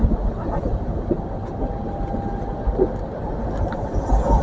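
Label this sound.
train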